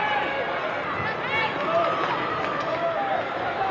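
Open-air stadium ambience: distant calls from players and scattered chatter from a small crowd, with one rising shout about one and a half seconds in.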